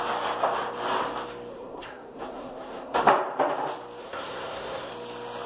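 Cardboard packaging being handled as an aquarium light fixture is slid out of its box, with rubbing and rustling and one sharp scrape a little over two and a half seconds in, followed by the crinkle of the fixture's plastic wrap.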